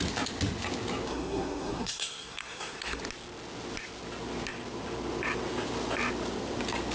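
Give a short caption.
Scattered short clicks and taps from a Border Collie stepping onto and off a small wooden chair on a vinyl kitchen floor: claws and paws on the floor and chair seat.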